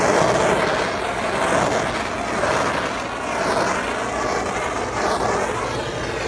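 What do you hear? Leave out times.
Handheld gas torch flame hissing steadily as it is swept over freshly poured epoxy glaze coat to pop the air bubbles, swelling and easing as the flame moves.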